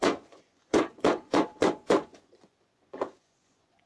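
Hammer blows on a wooden press frame packed with reed stalks, beating the pressed reeds down to settle them while a reed beehive wall is being made. Six sharp blows at about three a second, then they stop, with one fainter knock near the end.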